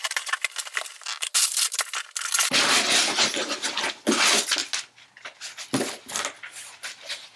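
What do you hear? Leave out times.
Crumpled brown packing paper and a cardboard box rustling and crinkling as hands dig through the box and pull items out.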